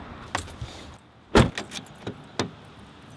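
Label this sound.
car door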